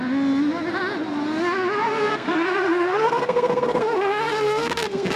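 Off-road rally car's engine revving hard under acceleration, its pitch climbing and wavering with the throttle, dipping briefly after about four seconds and rising again.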